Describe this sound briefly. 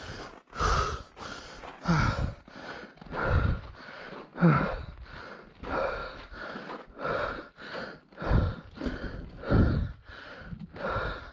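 A runner breathing hard mid-run.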